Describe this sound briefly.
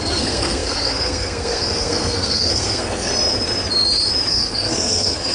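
Milk tank wagons rolling slowly on curved track, their wheels squealing in a high, wavering screech over a rumble.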